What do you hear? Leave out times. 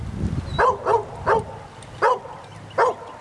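Dogs stranded in a drifting canoe, one barking: about half a dozen sharp barks.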